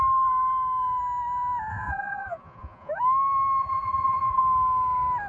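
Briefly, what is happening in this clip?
A miniature Schnauzer howling along with a wailing ambulance siren.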